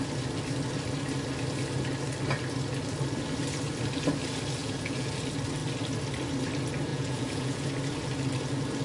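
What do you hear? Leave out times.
Chicken pieces deep-frying in hot oil in a wok: a steady sizzle with occasional small pops, over a steady low hum.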